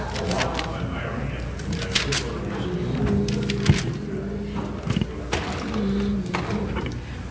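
Indistinct low voices talking, with scattered sharp clicks and knocks.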